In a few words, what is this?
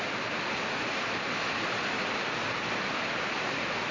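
rain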